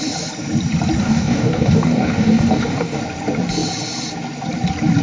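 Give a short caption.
Scuba breathing heard underwater through a Nemrod Snark III double-hose regulator.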